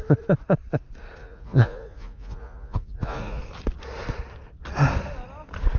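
A man laughing in a quick run of short bursts, then breathing hard between further laughs: out of breath after crashing his mountain bike.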